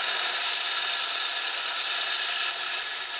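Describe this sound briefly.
Inland DFS-100 ReefKeeper diamond band saw running continuously while coral is cut for frags.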